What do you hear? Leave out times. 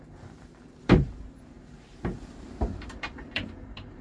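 Wooden cabin door and its brass lever latch being handled: a series of sharp knocks and clunks.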